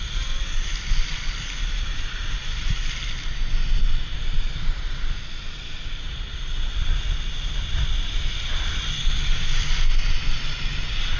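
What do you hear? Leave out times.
Skis sliding and scraping over groomed snow, with wind rumbling on the camera microphone and the steady hiss of snowmaking guns spraying across the run. The noise swells several times as the skier turns.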